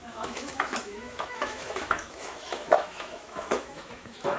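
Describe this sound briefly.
A toddler's short wordless vocal sounds mixed with a run of sharp clicks and knocks from close to the microphone.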